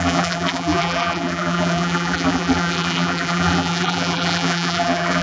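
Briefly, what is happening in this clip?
Off-road 4x4 engines running in deep mud, with revs going up and down and a whine that dips and rises a few times.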